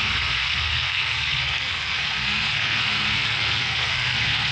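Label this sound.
frying pan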